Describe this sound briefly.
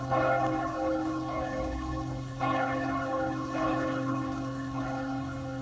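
Church bells ringing in the bell tower, rung for the Armistice.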